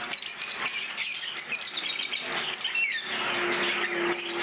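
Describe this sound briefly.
Many caged birds, among them Fischer's lovebirds, chirping and squawking at once in a dense, shrill chatter.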